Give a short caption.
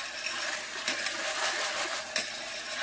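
Shrimp scampi cooking in butter and garlic in a pan, a steady sizzle. Frequent sharp clicks of a utensil or pan sound through it.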